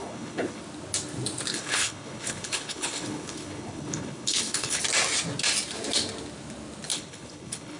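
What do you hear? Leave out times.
Peeling the liner off red high-tack tape on a card frame's tabs and handling the card: scattered crackling, scratching and sharp clicks.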